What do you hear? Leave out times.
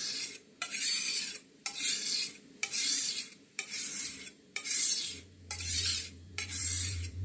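Kitchen knife blade being stroked back and forth across a soaked whetstone.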